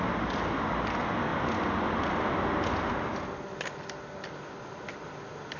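Steady traffic noise echoing inside a road tunnel, fading out about three seconds in. After that, quieter open-air background with a handful of sharp clicks from trekking pole tips striking the stony track.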